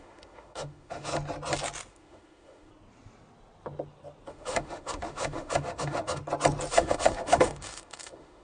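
Ferro rod scraped hard with the back of a knife blade, striking sparks onto lumps of pine sap to light it. A short run of quick scraping strokes, then a longer run of about four seconds.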